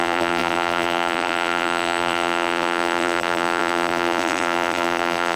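Airbus A321 airliner's jet engines at idle thrust while taxiing: a steady hiss with a steady low hum.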